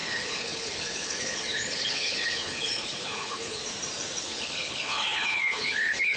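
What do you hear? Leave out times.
Wild birds calling in a chorus of high chirps and short phrases.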